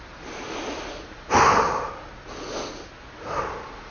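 A man breathing hard with exertion during resistance-band reps: about four short, sharp breaths, the loudest about one and a half seconds in.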